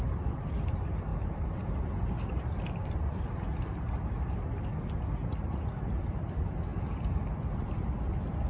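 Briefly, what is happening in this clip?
Low, steady rumble of the Japan Coast Guard patrol vessel Fuso (PLH 21) under way across the harbour, with wind buffeting the microphone.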